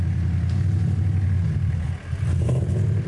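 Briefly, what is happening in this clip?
Twin-turbo 5.0-litre V8 of a roughly 1,000-wheel-horsepower Mustang idling just after a cold start on E85.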